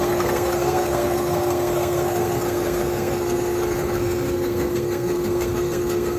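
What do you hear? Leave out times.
Rikon 14-inch bandsaw running with a steady hum while its blade cuts a mahogany bowtie blank pushed through on a sled jig.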